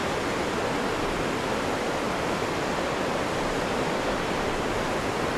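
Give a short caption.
Steady rushing noise of running water.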